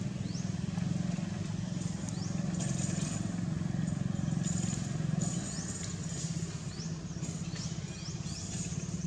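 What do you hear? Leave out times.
Motorcycle engine running steadily as a low drone, with short high rising chirps scattered over it.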